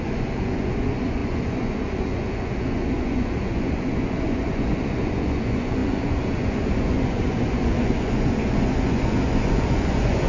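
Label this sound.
metro train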